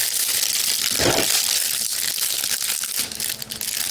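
Clear plastic wrapping crinkling as it is pulled open and off a metal bracket; the crinkling is dense for about three seconds, then thins out and gets quieter.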